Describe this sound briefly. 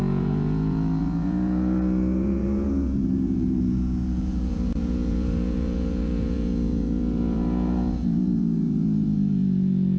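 Kawasaki Vulcan S's 650 cc parallel-twin engine through a Delkevic 550 mm slash full exhaust, heard from on the bike while riding.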